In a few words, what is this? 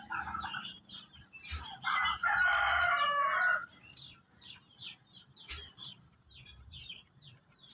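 fowl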